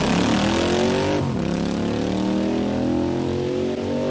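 A vehicle engine accelerating, its pitch climbing steadily, with a short break about one and a half seconds in, like a gear change.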